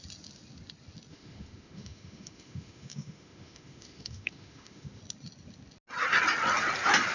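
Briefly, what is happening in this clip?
Small fire of dry grass and twigs crackling faintly, with a few sharp pops.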